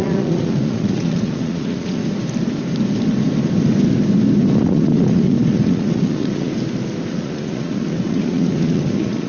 Silwood Park, Ascot, UK - Wasps' nest
A wasps' nest in the base of a fallen tree, near a road, and under a Heathrow airport flight path. Recorded on a Sony PCM-M10 with Naiant stereo lavaliere mics lowered close to the nest.
31 August 2016